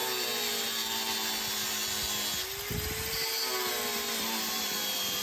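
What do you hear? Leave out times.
Bosch angle grinder with a small cutting disc cutting through a rice cooker's lid hinge: a steady grinding rasp over the motor's whine.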